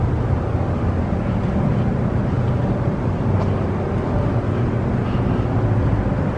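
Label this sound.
background noise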